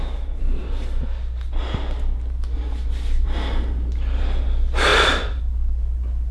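A man's sharp breaths in and out while flexing into a bodybuilding side chest pose, the loudest a forceful exhale about four and a half seconds in, over a steady low hum.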